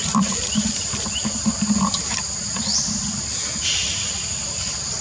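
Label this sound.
monkey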